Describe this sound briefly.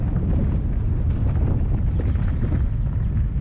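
Wind rumbling on the microphone of a riding mountain bike, with a steady run of short clicks and rattles from the bike and its tyres over rough ground.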